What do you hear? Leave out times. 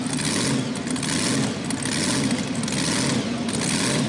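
Supercharged V8 of a Mini Rod pulling tractor running flat out under load.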